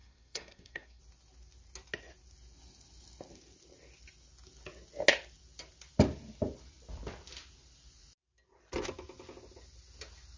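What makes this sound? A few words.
water pouring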